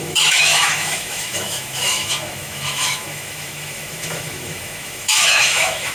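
A metal ladle clanking against a wok and pot during cooking: two sharp clanks, about half a second in and again near the end, each followed by a short clatter. A steady low hum runs underneath.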